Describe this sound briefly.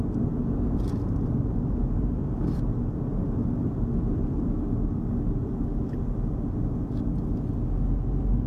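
Steady rumble of a car driving along a road, the engine and tyre noise heard from inside the cabin.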